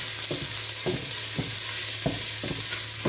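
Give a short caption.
Chopped onions sizzling as they sauté in olive oil in a stainless steel pot, stirred with a wooden spatula that scrapes and knocks against the pot now and then. A steady low hum runs underneath.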